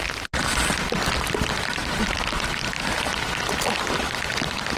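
Dense rustling and crackling of dry grass and rice stubble being handled and knelt on, a steady patter of small clicks. It breaks off in a brief gap about half a second in.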